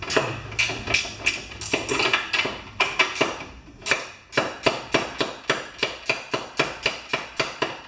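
Socket ratchet clicking as a half-inch bolt is backed out: irregular clicks at first, then quick even clicks at about five a second from about halfway through.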